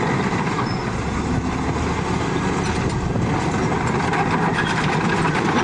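Komatsu D65PX crawler bulldozer's diesel engine running steadily as the machine moves and pushes soil with its blade.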